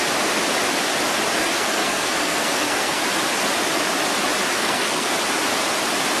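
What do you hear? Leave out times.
Whitewater river running high over boulders: a steady, loud rush of rapids with no let-up.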